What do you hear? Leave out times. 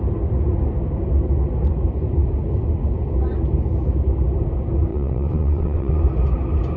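Running noise of an Odakyu MSE 60000-series Romancecar heard inside a passenger car in a subway tunnel: a steady rumble of wheels and track.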